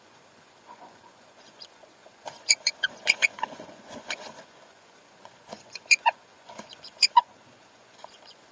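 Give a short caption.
A pair of sun conures mating, giving bursts of short, squeaky chirps and clicks with quiet pauses between them.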